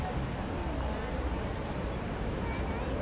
another
egistrazione of sound in arenal drive. More people sound than the previous
Bilbao, Biscay, Spain